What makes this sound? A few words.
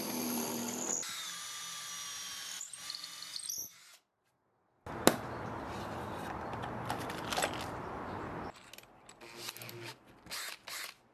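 drill press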